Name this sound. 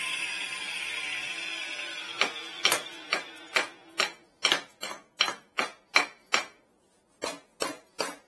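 angle grinder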